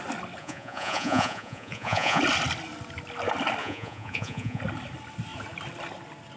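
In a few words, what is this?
water splashing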